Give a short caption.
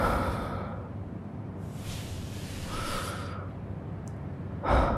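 A man breathing softly and close to the microphone.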